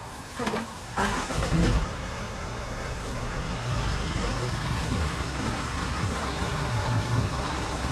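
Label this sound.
car engine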